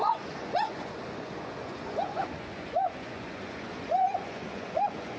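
Shallow rocky river rushing steadily over stones, with water gurgling and plopping close by in short hollow blips at irregular intervals.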